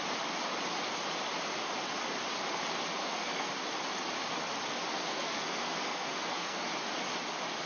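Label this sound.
hiss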